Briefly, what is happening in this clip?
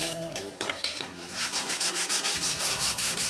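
Folded sandpaper rubbed by hand over a cut aluminium sheet insert plate in quick back-and-forth strokes, smoothing the metal.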